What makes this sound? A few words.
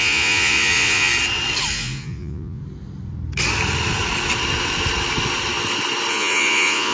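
power tool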